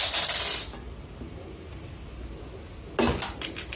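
Small white decorative pebbles clattering against each other and the glass floor of an empty tank as they are dropped in and spread by hand: a rattle in the first second, then quiet, then a few sharp clicks near the end.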